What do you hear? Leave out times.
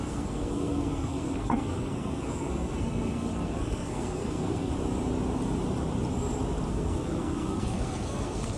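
Shallow water trickling steadily over a rock outcrop.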